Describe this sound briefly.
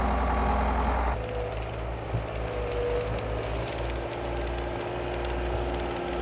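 Compact track loader's diesel engine running steadily as it plows snow with its bucket.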